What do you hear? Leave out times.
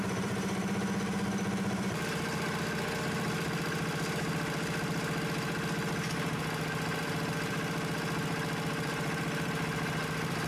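Predator single-cylinder small engine running steadily, driving through a torque converter and chain.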